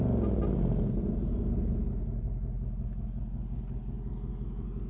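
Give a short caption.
2019 Ford Mustang GT's 5.0-litre V8 idling at the exhaust tips with a deep, steady rumble.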